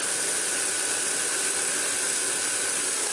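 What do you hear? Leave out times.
A 1935 Hoover 825 upright vacuum cleaner running as it is pushed over a rug: a steady motor-and-brush drone with a strong high hiss.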